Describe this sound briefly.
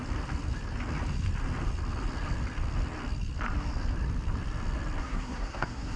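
Mountain bike riding down a bike-park trail: wind rushing over the camera's microphone, tyres on dirt and the bike's chain and frame rattling, with a few sharp knocks from bumps.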